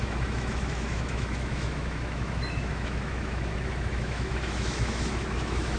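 Heavy diesel truck engine idling, a steady low rumble heard from inside the Kenworth T660's cab.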